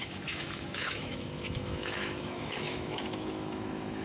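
Steady high-pitched insect chirring, with a few light clicks about half a second, one second and near three seconds in.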